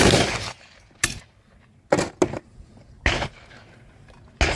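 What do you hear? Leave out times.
Shotgun reports on a clay shooting ground.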